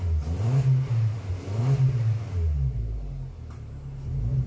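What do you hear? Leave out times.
Suzuki Jimny JB74's 1.5-litre four-cylinder engine being revved again and again through an aftermarket GReddy dual-exit exhaust.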